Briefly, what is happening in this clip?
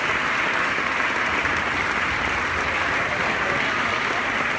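Audience applauding, a dense and steady clapping throughout.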